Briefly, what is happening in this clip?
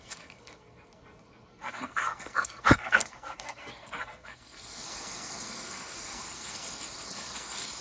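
A dog panting close by.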